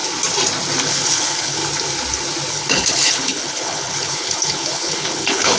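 Kebabs deep-frying in hot oil in a kadhai: a steady sizzle, with a few sharp clicks of a metal slotted spoon against the pan as they are turned, about two and a half seconds in and near the end.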